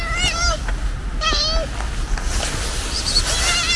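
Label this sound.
cat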